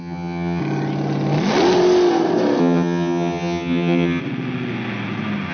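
Car engine running, then revving up sharply about one and a half seconds in, its pitch falling slowly afterwards.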